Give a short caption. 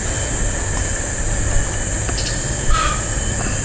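Outdoor ambience: a steady high-pitched insect drone over a low rumble.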